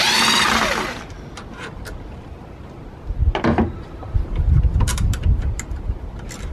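A cordless DeWalt power tool runs for about a second, its pitch sweeping, as it spins out an alternator mounting bolt. About three and a half seconds in comes one sharp click, then low rumbling handling noise.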